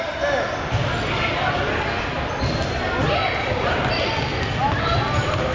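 Basketball being dribbled on a gym floor, mixed with indistinct voices of players and spectators echoing in a large hall.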